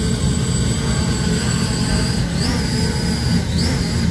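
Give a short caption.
SG906 Pro quadcopter hovering close by: a steady propeller hum with a thin high whine that rises briefly in pitch several times.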